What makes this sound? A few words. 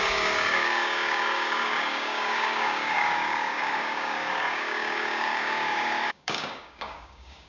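power drill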